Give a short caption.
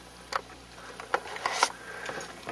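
Scattered light knocks and clicks of gear in a canoe.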